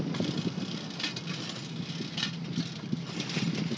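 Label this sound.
engine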